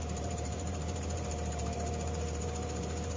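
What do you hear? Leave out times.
Volvo EW160 wheeled excavator's diesel engine running steadily while it works a Herder ditch-mowing basket, with a low hum and a steady two-note whine on top.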